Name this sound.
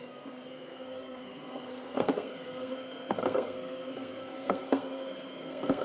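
hand mixer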